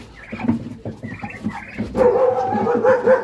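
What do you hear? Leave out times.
Chickens clucking in the coop.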